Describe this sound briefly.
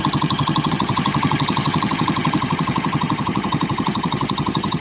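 Small engine-driven water pump running steadily with a rapid, even firing beat, pumping water out of a pond through its hoses.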